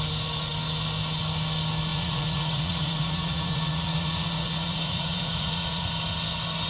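Hitachi electromagnetic chuck and its controller on a Brown & Sharpe Micromaster 618 surface grinder, humming steadily with a hiss while being switched off. The hum cuts out with a click near the end as the chuck goes off.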